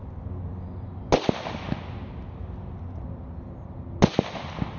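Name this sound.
rifle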